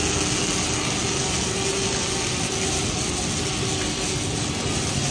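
Steady industrial noise from a dual-torch automatic pulsed gas metal arc pipe-welding system at work: a constant machine hum with a continuous hiss from the welding arcs.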